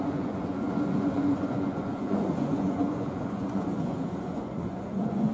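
ICE high-speed train pulling slowly into a station platform. Its power car gives a steady hum over the rolling wheel noise, with a faint higher whine between about a half and two seconds in.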